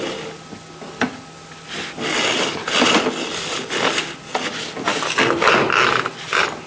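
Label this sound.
sewer camera cable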